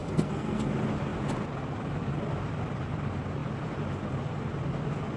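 Steady low mechanical hum over a background rush, with a few faint clicks as a screwdriver tightens the terminal screw of a socket on the extension board.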